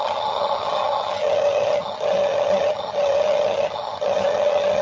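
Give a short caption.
RC tractor's electric drive motor and plastic gearbox whining under load as it pulls a 4 kg dumbbell.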